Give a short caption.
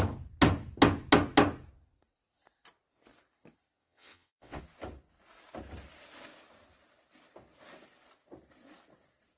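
Hammer blows on wood during house building.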